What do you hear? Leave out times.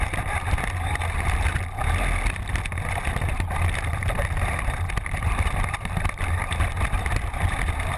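Onboard sound of a Team Associated SC10 4x4 radio-controlled short course truck racing over a dirt track, heard from a camera mounted on the truck. There is a loud, steady rumble and hiss from the tyres, drivetrain and rushing air, with no clear motor pitch standing out.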